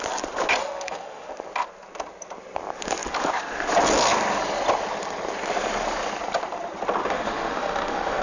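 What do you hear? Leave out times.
Some knocks and clicks.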